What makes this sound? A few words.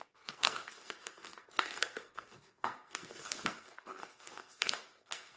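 packaging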